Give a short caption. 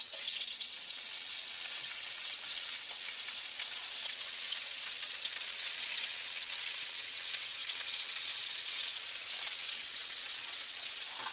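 Chunks of microwave-parboiled potatoes frying in a skillet, a loud steady sizzle.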